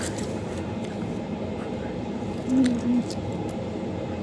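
A few faint, short clicks from a homemade copper-pipe glove finger being handled, over steady background hiss, with a brief low hum from a voice about three seconds in.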